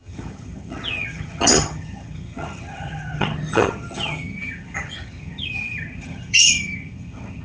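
Birds chirping with short falling calls, over three loud sharp knocks about two seconds apart, the hard plastic toy motorbike being swung and banged about.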